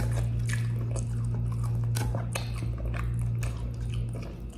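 A person chewing a mouthful of rice and a crunchy fried side dish close to the microphone: irregular crunching clicks over a steady low hum.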